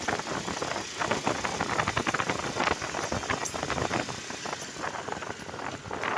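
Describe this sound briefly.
Rattling and knocking while riding a Bajaj motorcycle over a rough, patched road: dense irregular clicks.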